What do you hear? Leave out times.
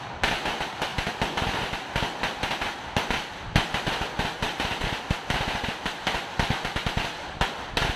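A 1,000-shot firecracker belt (sawa) going off in a long, rapid string of sharp bangs, machine-gun fast, with a few momentary lulls.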